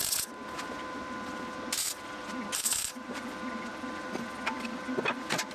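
Metalworking on steel: several short bursts of abrasive scraping against a steady motor whine, with light metallic clicks near the end.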